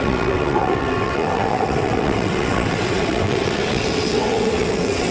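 Steam train passenger car rolling along the track, heard from on board: a steady rumble of wheels on rails.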